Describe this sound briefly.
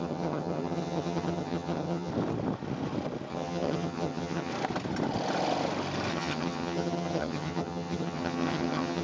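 Quad bike (ATV) engine running as it is ridden over a rough dirt trail.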